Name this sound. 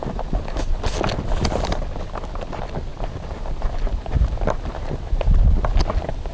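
footsteps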